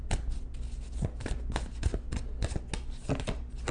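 A tarot deck being shuffled by hand: an irregular run of many crisp card flicks and snaps.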